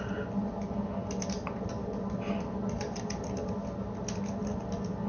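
Computer keyboard keys clicking in quick, irregular bursts of typing, over a steady low hum.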